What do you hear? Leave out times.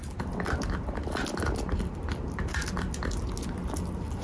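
Italian greyhound gnawing a piece of deer antler.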